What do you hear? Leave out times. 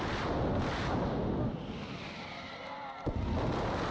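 Mascletà firecrackers going off in a dense, rapid barrage of loud bangs.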